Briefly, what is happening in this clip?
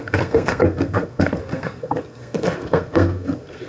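A hamster moving about inside a felt bed: irregular rustling, scratching and patter, with scattered sharp clicks.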